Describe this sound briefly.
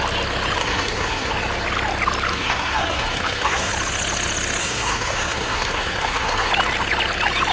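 A stream of water pouring from a pipe and splashing into a small pond.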